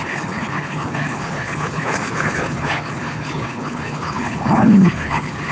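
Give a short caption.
Dogs panting while they romp together on grass.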